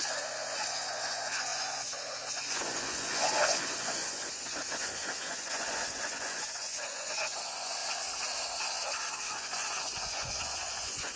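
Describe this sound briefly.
Pressure washer jet spraying an intake manifold, a loud steady hiss of water.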